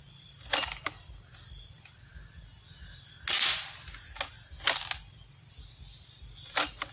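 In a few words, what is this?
homemade gun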